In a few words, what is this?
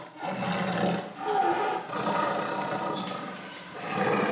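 lion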